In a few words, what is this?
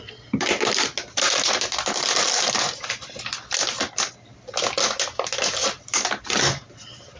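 tissue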